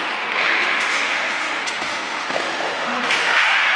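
Echoing din of an indoor futsal game in a large hall, with a few sharp knocks of the ball being kicked.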